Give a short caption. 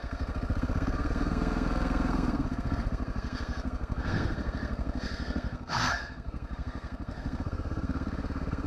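Adventure motorcycle's engine running at low speed over a muddy trail, heard from the bike itself.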